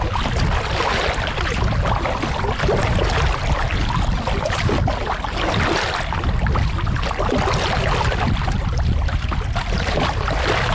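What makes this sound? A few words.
kayak paddle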